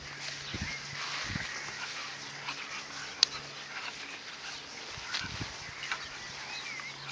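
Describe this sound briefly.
Several puppies playing and scuffling together on grass, with rustling, pawing and brief high squeaks and whimpers.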